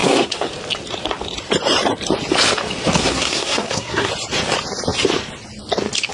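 Close-miked eating sounds: wet sucking, smacking and chewing clicks as a shrimp head is sucked and eaten from a spicy broth. A paper tissue rustles as hands are wiped partway through.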